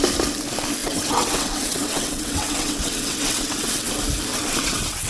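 Luba 5000 AWD robot lawn mower driving across the lawn, its electric drive motors giving a steady whine that stops about four and a half seconds in, with a short knock near the end.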